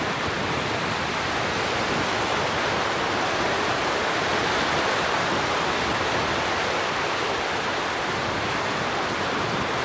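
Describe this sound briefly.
Ocean surf breaking and washing ashore as a steady rush of noise, with wind blowing on the camcorder microphone.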